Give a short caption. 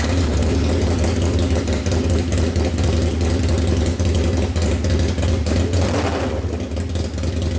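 2009 Aprilia Tuono 1000R's V-twin engine starting and idling with its exhaust cans removed, running loud and unmuffled straight from the open header pipes.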